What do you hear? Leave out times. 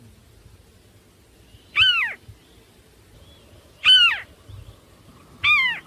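Crake (tikusan) calling.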